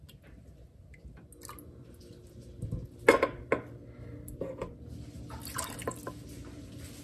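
Metal tongs and a ladle clinking against a stainless steel pot as broth drips and splashes. The sharpest clinks come about three seconds in, with a few lighter ones later.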